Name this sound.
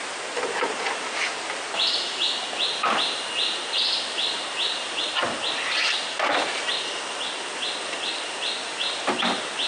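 chirping call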